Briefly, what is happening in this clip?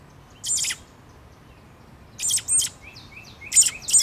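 Fledgling American robin giving short, high-pitched chirps at irregular intervals, singly and in pairs, about a dozen in all.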